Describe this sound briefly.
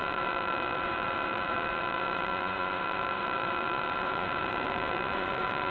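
Electric motor and propeller of a Skyking 959 RC model plane, heard from a camera mounted on the plane.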